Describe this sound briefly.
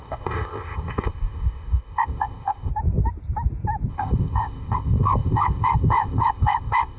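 A puppy crying.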